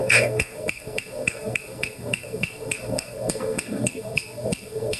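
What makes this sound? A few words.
clicks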